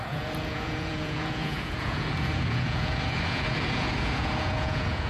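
Jet engine noise from a climbing Boeing 777-300ER's twin GE90 turbofans: a low rumble with faint steady whining tones above it, growing gradually louder.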